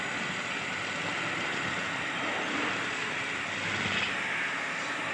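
Large wooden blank spinning on a motor-driven lathe while a long hand-held turning tool cuts into it: a steady rough cutting noise over the running machine, a little louder about four seconds in.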